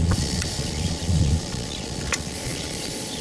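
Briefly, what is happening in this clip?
Birds calling.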